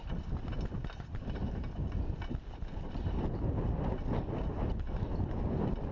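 Raleigh Ascent mountain bike rolling over a rough dirt track: a steady tyre rumble with the bike rattling and clicking over the bumps, picked up through a chest-mounted camera.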